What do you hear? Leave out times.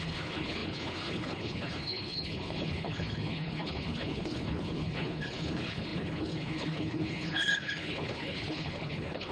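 Covered goods wagons of a freight train rolling past close by: a steady rumble of steel wheels on the rail. Brief high-pitched wheel squeals come through a few times.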